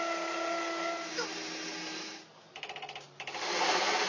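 Metal lathe cutting a spinning steel workpiece. For the first couple of seconds there is a steady whine over the cutting noise. It drops away, a short run of rapid ticking follows, and then a louder, hissing cut starts near the end.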